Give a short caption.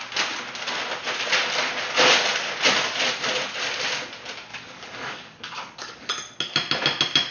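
A metal spoon stirring thick sugar syrup in a glass measuring cup, scraping and clinking against the glass.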